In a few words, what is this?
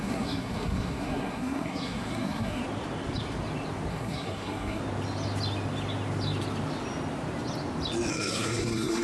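burp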